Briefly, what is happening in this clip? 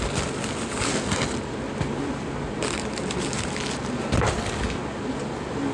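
Plastic packaging and bubble wrap rustling and crinkling as items are handled.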